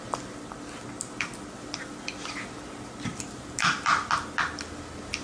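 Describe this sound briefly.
Sharp clicks and taps of a toddler eating with a plastic spoon from a stainless steel bowl.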